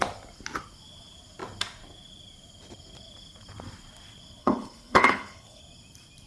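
Light clicks and knocks of a glass jar being opened and handled, with two louder knocks close together about four and a half seconds in as a glass dish is set down on a wooden table. Insects chirp steadily in the background.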